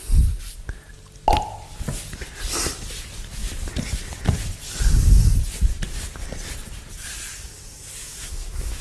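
Rye bread dough being worked by hand on a floured countertop: one sharp slap about a second in as the dough is brought down onto the worktop, then softer dull thumps as it is kneaded and folded.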